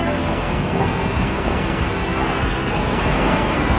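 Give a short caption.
City street traffic: trucks, vans and a bus running close by.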